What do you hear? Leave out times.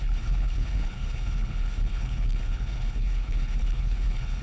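Motorcycle riding at a steady speed, recorded by a camera mounted on the bike. Wind buffeting on the microphone and the engine's note blend into a loud, steady low rumble.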